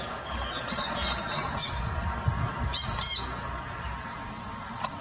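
Jandaya parakeets giving harsh, shrill squawks: four calls in quick succession about a second in, then two more a little after three seconds.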